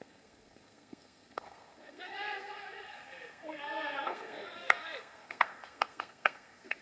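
Voices calling out across the field, followed by a string of sharp, irregular knocks, the loudest sounds here.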